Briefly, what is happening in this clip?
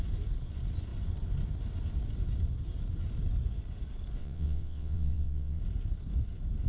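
Wind buffeting the microphone with a constant, gusty low rumble.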